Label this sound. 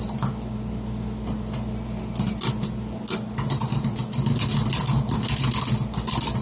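computer keyboard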